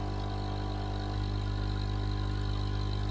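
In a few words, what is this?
aquarium equipment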